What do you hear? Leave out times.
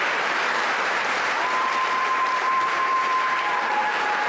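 Audience applauding: dense, steady clapping that holds at an even level throughout.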